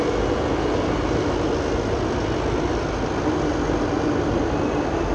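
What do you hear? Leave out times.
Diesel tractors from Fendt and Claas pulling dump trailers, engines running steadily under load.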